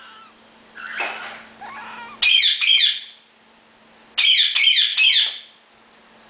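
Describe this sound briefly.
Indian ringneck parakeet screeching loudly: four bursts of two or three quick, shrill, falling calls, with softer, quieter calls between them.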